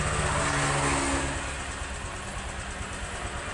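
Honda Vario 150 scooter's single-cylinder fuel-injected engine idling, just started from an aftermarket alarm remote without the ignition key. It runs louder for a moment about half a second in, then settles to a lower, steady idle.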